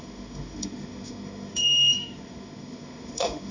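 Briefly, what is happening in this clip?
Multimeter continuity beeper giving short high beeps, about seven at uneven intervals, each time the probes touch two points that are connected.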